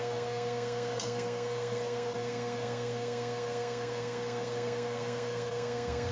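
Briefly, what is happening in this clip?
An electric fan motor running steadily: a constant whir with a steady hum.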